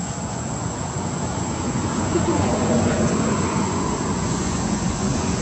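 Steady high-pitched insect drone over a low background rumble, with faint indistinct voices.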